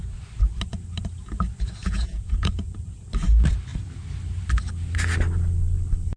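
Handling noise from a handheld camera: irregular clicks, knocks and scrapes as it bumps and rubs against a vinyl seat and a mesh bag, over a steady low rumble. The loudest thump comes about three and a half seconds in, and the sound cuts off abruptly just before the end.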